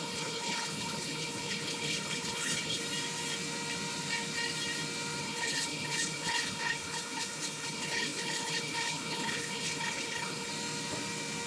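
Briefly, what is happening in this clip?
Dremel rotary tool running at high speed with a carving burr grinding into wood: a steady high whine over a rough, gritty rasp.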